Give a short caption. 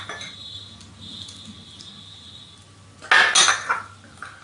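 Light clinks of a glass serving bowl and plate being handled: a single knock.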